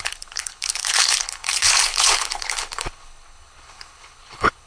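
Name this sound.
foil wrapper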